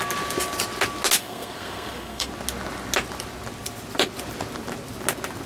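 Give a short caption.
Sporadic sharp clicks and light clinks, about a dozen spread unevenly, from cooking over an open wood fire with a large aluminium pot.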